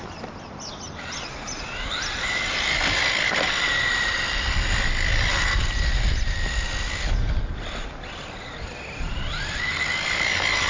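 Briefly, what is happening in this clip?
ZD Racing EX-16 1/16-scale RC drift car's brushless motor whining under repeated bursts of throttle.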